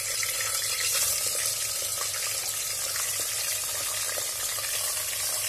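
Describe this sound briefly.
Raw beef shank pieces sizzling in hot oil in an aluminium pressure cooker: a steady hiss.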